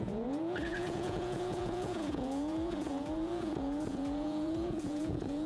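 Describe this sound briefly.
Toyota Chaser JZX100 Tourer V's turbocharged 1JZ straight-six revving hard through a burnout and donuts.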